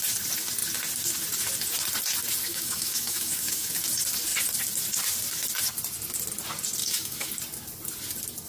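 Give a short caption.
Gizzards frying in hot oil in a nonstick wok, sizzling with frequent sharp crackles and pops while a spatula stirs them and lifts them out.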